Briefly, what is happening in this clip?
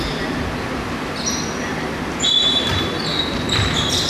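Basketball sneakers squeaking on a hardwood court in short, high-pitched chirps, with a ball bouncing a few times, all faint.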